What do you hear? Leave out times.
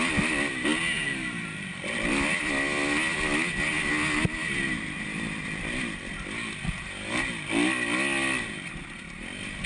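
Kawasaki KX250F's single-cylinder four-stroke engine, heard from on board, revving up and dropping back over and over as the throttle is worked through the laps.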